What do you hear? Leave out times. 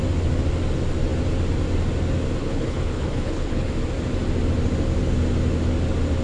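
Cabin noise of a New Flyer city bus under way.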